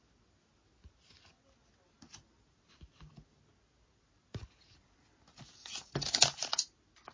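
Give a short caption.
Trading-card pack wrapper crinkling and tearing open in several bursts of rustling, with faint clicks of cards being handled in between.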